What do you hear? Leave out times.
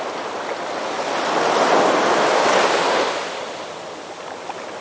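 Ocean waves breaking on a shore.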